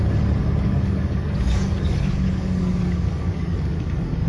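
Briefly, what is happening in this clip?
Ride noise inside a moving vehicle.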